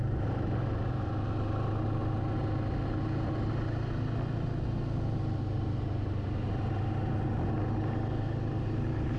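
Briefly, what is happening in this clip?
Snowmobile engine running at a steady cruising speed, heard from the rider's seat.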